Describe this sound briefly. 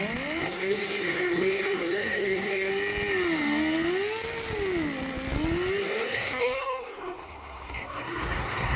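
Power cutting tool running continuously as it cuts through the steel outer sill panel of a car body.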